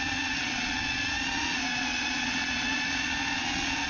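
Small FPV quadcopter's electric motors and propellers whining steadily, heard loud and close from the drone's own camera. The pitch dips a little about one and a half seconds in as the throttle shifts.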